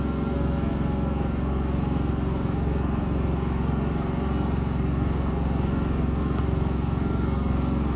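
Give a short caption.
Bosch VarioPerfect washing machine with EcoSilence Drive brushless motor, running its drum at a steady speed in service mode: a constant hum made of several steady tones, with no rise or fall in speed.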